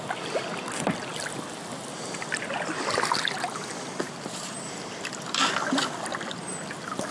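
Oar strokes splashing and dripping in the water as an inflatable dinghy is rowed, with one sharp knock about half a second in and splashes around the middle and again near the end.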